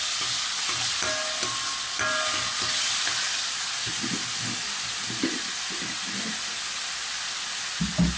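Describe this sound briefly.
Diced carrot, capsicum and beans sizzling in hot oil in a metal wok over a high flame while a metal spoon stirs them.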